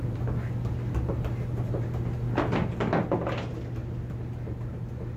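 Small soccer ball tapped quickly back and forth between the insides of the feet on carpet: a steady run of soft taps, with a cluster of louder knocks about two and a half seconds in.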